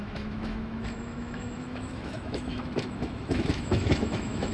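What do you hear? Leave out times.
Tatra T3 trams running past on street track, their wheels clacking over rail joints and points.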